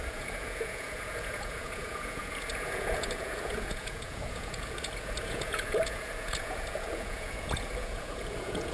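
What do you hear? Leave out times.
Muffled underwater noise picked up through a GoPro's sealed waterproof housing: a steady low rumble and hiss with scattered faint clicks and knocks.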